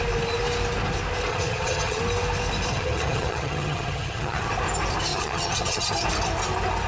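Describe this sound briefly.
Crawler bulldozer's diesel engine running steadily at work.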